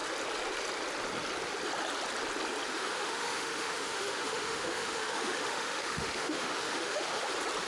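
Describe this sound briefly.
Shallow river running over stones through a riffle.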